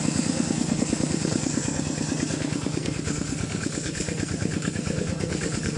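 A small engine idling steadily nearby, a fast even putter.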